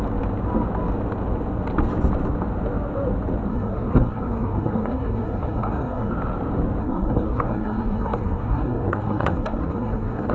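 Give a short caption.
Steady thunderstorm wind and rain noise with scattered faint clicks.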